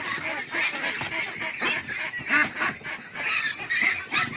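A flock of white domestic ducks calling, with many short quacking calls overlapping one another. The flock is disturbed by being caught and bagged for harvest.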